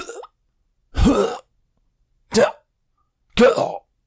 Grunts Various Male
Various male grunts, such as being hit, dying, getting hurt.
combat, hurt